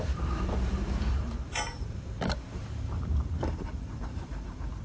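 A hand handling the recording phone or camera: a sharp click nearly two seconds in, a louder knock about half a second later, then a fainter tap, over faint low room hum.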